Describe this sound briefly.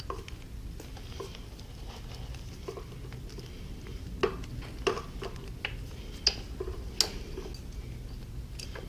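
Gloved hands handling a motorcycle's wiring harness and plastic connectors.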